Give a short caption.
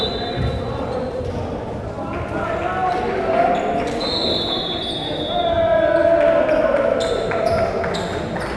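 A volleyball bouncing and being hit on a hardwood gym floor, among players' shouts and spectators' voices echoing through a large gym.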